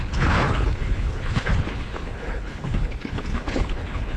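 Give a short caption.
Wind buffeting the microphone of a camera on a fast mountain-bike descent, with tyres rolling over dirt and rock and the bike knocking and rattling over bumps.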